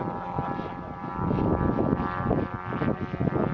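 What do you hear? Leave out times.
The 200 cc engine of a large-scale model PZL-106 Kruk tow plane running at high throttle while towing a 3.3 m Zagi flying-wing glider aloft.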